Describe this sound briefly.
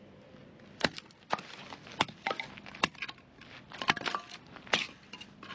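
Axe splitting firewood.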